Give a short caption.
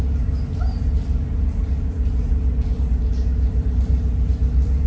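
Steady low rumble with a steady hum.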